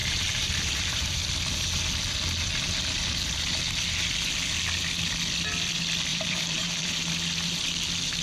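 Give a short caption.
Bluefish fillets sizzling steadily in hot oil in a cast iron skillet, with a low rumble underneath.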